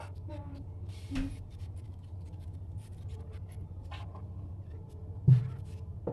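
A pot of afritada stew simmering under a glass lid on a gas burner: a steady low hum with scattered small ticks and pops, and one sharp thump about five seconds in.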